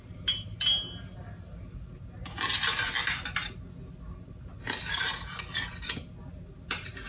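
A metal spoon scraping steamed idlis out of the moulds of a stainless steel idli plate: three rasping scrapes a couple of seconds apart, after two light clinks near the start.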